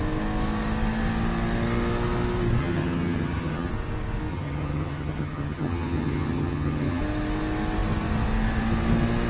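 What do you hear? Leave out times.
In-car sound of a Porsche Spec Cayman's flat-six at racing speed, its pitch rising and falling through gear changes and corners.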